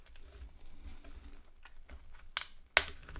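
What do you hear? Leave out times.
Plastic feature-phone housing being handled and taken apart by hand: irregular clicks and snaps of plastic parts with rubbing and handling noise between them.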